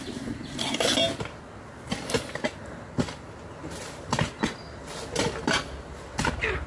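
Hard objects being handled: about a dozen short, separate clinks and knocks at irregular intervals, with quiet between them.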